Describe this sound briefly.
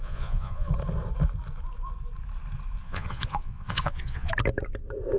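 Water sloshing and splashing over a steady low rumble.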